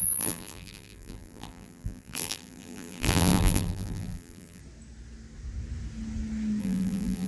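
A sticking exterior door knocking as it is forced open, with a brief high squeak, then a heavier thud about three seconds in. A low steady hum comes in near the end.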